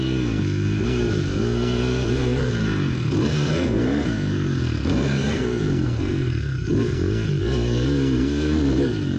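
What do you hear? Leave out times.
Dirt bike engine being ridden hard, its pitch rising and falling over and over as the rider revs through the gears and rolls off for turns, with short knocks from the bike over rough ground.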